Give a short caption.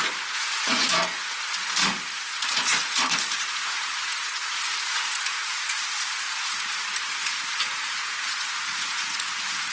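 Small wood-burning tent stove with a steady sizzling hiss throughout.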